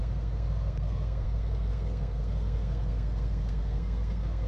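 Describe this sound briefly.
M18 Hellcat tank destroyer's newly rebuilt nine-cylinder radial engine running steadily and loudly.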